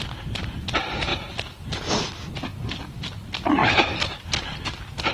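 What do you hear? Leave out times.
A runner's heavy breathing.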